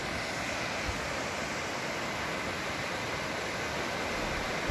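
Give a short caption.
Steady rush of flowing water.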